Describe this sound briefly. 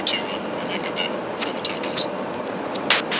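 Steady in-flight cabin noise of a Boeing KC-135R Stratotanker, the rumble of its engines and airflow heard from the boom operator's pod.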